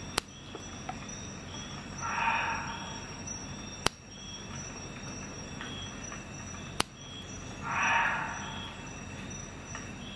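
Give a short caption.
Small spring-loaded multi-tool scissors (Leatherman Wave+) cutting through nylon paracord.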